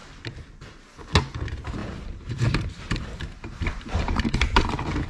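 Handling noise: an irregular run of knocks, thumps and rustles as someone moves about and handles gear, with a sharp knock about a second in.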